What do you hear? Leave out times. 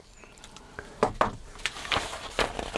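Crackling of a paper instruction manual being lifted and bent.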